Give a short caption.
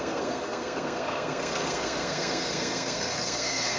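Drill press running, its bit boring a hole into a small laminated wood block.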